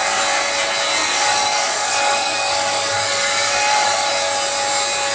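FLEX FX2141R 24-volt brushless rear-handle circular saw with a 7-1/4-inch blade, cutting a 45-degree bevel through lumber under steady load. The motor's pitch holds even, with no bogging.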